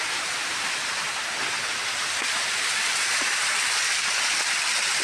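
Small waterfall running low, a thin cascade falling onto rocks and into a pool, giving a steady hiss of water that grows a little stronger in the second half. One sharp click about halfway through.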